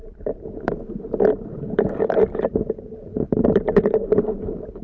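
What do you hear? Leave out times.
Muffled underwater noise heard through the camera housing on a band-powered speargun, coming in patches as the diver moves.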